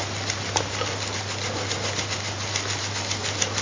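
White eraser rubbed back and forth on a glossy plastic mask to scrub off a black scuff mark. It makes faint, quick, repeated scratchy strokes.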